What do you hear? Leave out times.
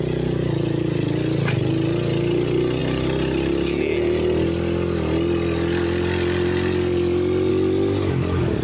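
Small motorcycle engine running steadily while carrying a rider and passenger.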